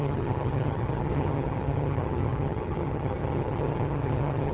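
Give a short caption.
Inside the car of an MTR Island line M-Train running in the tunnel: a steady, loud rumble of wheels and running gear with a low hum.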